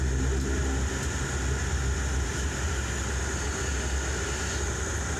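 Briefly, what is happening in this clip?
Dash 8-Q400's Pratt & Whitney PW150A turboprop and propeller droning steadily as heard inside the cabin while the aircraft taxis.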